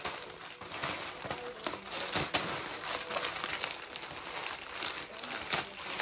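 Plastic poly mailer bag rustling and crinkling with many short crackles as it is handled and pulled open.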